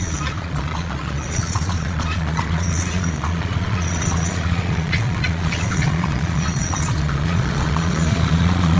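A calesa horse's hooves clip-clopping on a paved street as the horse-drawn carriage rolls along, over a steady low rumble of the moving carriage.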